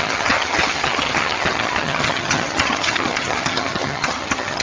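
Audience of schoolchildren applauding: a dense patter of many hands clapping.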